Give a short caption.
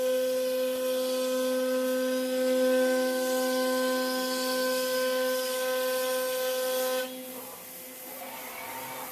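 C.R. Onsrud CNC router cutting plywood: a steady high whine from the spindle over a loud hiss from the bit and dust extraction.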